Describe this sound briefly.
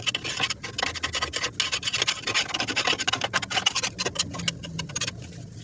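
Rapid, irregular scraping and rubbing strokes against the underside of an eXmark walk-behind mower deck, clearing off caked wet grass that clogs the blades' suction.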